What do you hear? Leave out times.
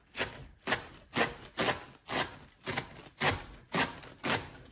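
Chef's knife chopping fresh flat-leaf parsley and oregano on a wooden cutting board.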